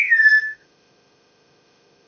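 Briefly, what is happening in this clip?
African grey parrot vocalizing.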